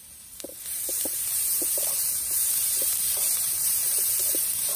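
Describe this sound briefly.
Food sizzling in hot oil.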